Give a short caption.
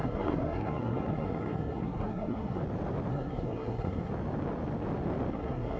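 Wind buffeting and road rumble on the microphone of a camera riding on a moving vehicle, loud and steady throughout.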